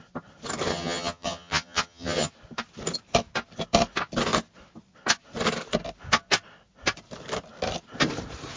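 Small steel bolts clinking and tapping as they are picked out of a plastic cup and set down one at a time on a metal-topped workbench, with a quick run of irregular clicks and some light scraping.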